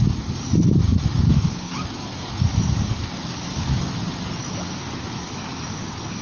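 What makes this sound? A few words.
insect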